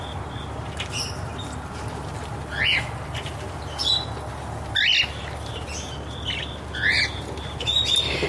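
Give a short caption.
Cockatiels and budgies chirping.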